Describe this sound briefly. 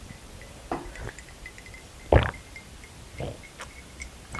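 Someone drinking an iced drink from a glass jar.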